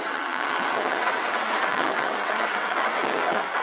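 Ford Escort Mk2 rally car's engine running hard, heard from inside the cabin together with gearbox and road noise, steady and loud.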